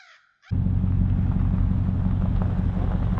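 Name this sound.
crow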